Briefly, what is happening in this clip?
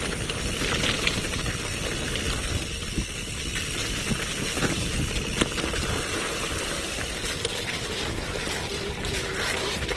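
Mountain bike descending rough gravel and stony trail: tyres crunching over stones and the bike rattling and clattering continuously, with wind buffeting the camera microphone.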